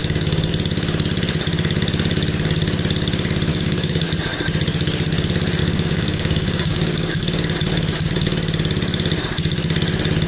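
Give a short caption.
Junior dragster's small single-cylinder engine, running on methanol, idling steadily.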